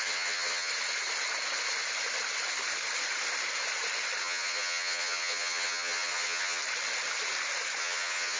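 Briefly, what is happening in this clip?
Small waterfall cascading over layered rock slabs: a steady, even rush of splashing water, hissy and high in pitch with little low rumble.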